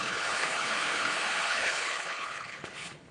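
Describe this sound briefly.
A power tool runs steadily.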